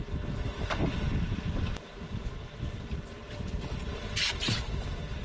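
Wind buffeting the camera microphone, giving a low, uneven rumble. A short knock comes about a second in, and two quick sharp handling sounds come near the end.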